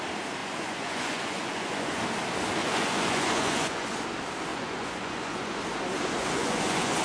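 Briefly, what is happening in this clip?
Heavy surf breaking over black lava rocks.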